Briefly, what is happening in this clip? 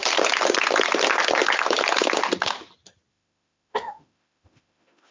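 Audience applauding.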